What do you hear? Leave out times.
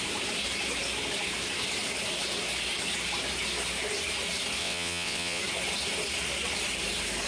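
Steady rush of running water from an aquarium's filtration, an even hiss-like gush that holds without a break.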